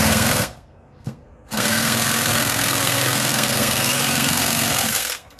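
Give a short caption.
Cordless drill driving a reciprocating-saw attachment whose Bosch metal-cutting blade (24 teeth per inch) saws through a metal tube held in a vise.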